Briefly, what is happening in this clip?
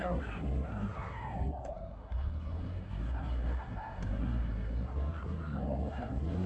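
Off-road 4x4 SUV engine revving hard under load as it climbs over dirt mounds, the revs rising and falling again and again.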